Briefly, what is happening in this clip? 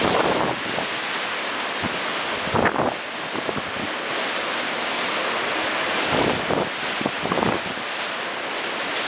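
Rough sea surf breaking and foaming over rocks, with wind buffeting the microphone in repeated gusts.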